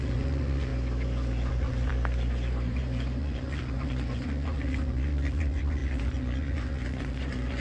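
A steady low mechanical hum, like an engine running, with ducks quacking faintly over it.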